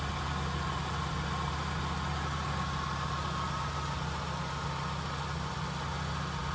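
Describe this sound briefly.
1985 Jeep CJ7's engine idling steadily.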